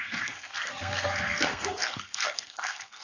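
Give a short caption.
Water swishing and sloshing in a plastic basin as a hand stirs it round to make a whirlpool.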